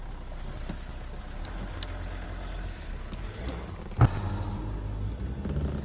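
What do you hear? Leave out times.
Car driving, heard from inside the cabin: a steady low engine and road rumble.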